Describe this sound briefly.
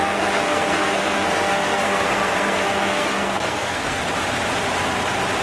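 A ship's travelling gantry crane driven by electric motors through gearboxes and a rack, running as a steady mechanical hum with several whining tones over a noisy bed.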